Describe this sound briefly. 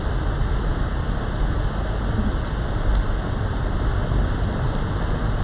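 Steady low hum with a faint hiss: room tone and no speech.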